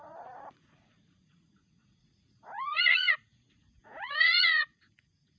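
Young Asian palm civet giving aggressive threat calls: two short rough growls, then two loud cat-like calls, each rising and then falling in pitch, about a second and a half apart.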